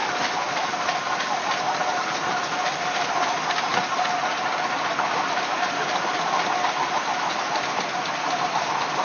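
A 7¼-inch gauge miniature steam locomotive running, a steady hiss of steam with a stream of light, irregular clicks and knocks.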